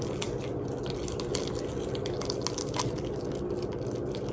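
A spoon stirring sticky glue slime that is starting to clump in a bowl: faint scattered squelches and light ticks of the spoon against the bowl.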